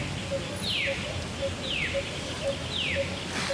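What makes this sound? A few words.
bird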